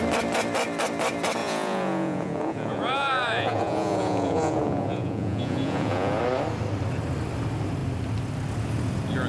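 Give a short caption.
Cars, mostly Subaru Imprezas and WRXs, pulling out one after another, engines revving and exhaust notes rising and falling as each goes past.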